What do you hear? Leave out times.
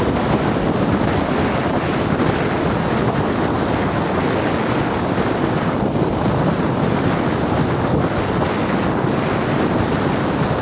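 Ocean surf breaking on a sandy beach, with strong wind buffeting the microphone in a steady rush.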